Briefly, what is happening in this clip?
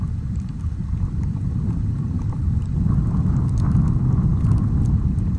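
Wind buffeting an outdoor microphone.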